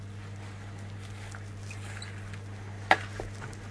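Pasta salad with rocket and tomatoes being mixed in a bowl: faint soft rustling and squishing, with one sharp click about three seconds in. A steady low electrical hum runs underneath.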